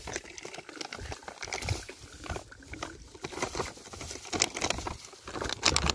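Water-soluble 13:40:13 fertiliser powder pouring from a sack into a plastic drum of water, an irregular pattering and crackling, as 3 kg is dissolved into 200 litres to make up a drench.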